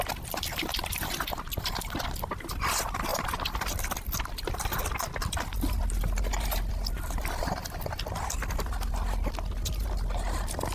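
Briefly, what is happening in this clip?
Close-miked chewing and lip-smacking of a big mouthful of fried rice eaten by hand, with many sharp wet mouth clicks at an uneven pace.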